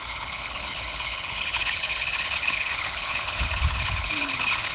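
WPL C24-1 1/16-scale RC truck's stock brushed motor and gears whining steadily as it drives through long grass, with a short low bump about three and a half seconds in.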